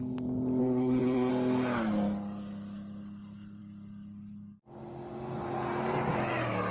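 Off-road rally vehicle speeding past at high revs, its engine note dropping in pitch as it goes by. After a sudden cut, a second rally vehicle approaches and passes the same way near the end.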